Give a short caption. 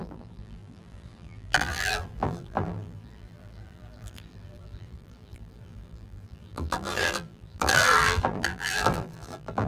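A metal spatula clanking and scraping against a wok and an enamel serving tray as sauce is scooped out and spooned over the dish, in scattered bursts of knocks and scrapes.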